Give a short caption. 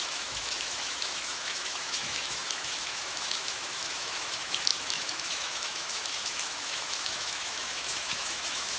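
Steady patter and splash of falling and running water.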